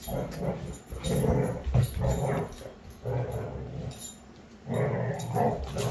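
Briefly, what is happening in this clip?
Two beagles growling at each other in rough play, a string of short growls one after another with brief gaps between them.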